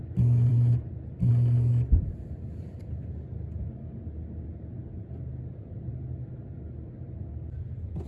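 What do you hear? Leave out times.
Oil furnace burner motor and fuel pump run off loose wires in about ten short bursts of steady electric hum.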